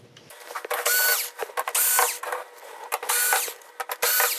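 Black+Decker cordless screwdriver backing screws out of a TV power supply board: four short runs of its whining motor, each about half a second, with small clicks between.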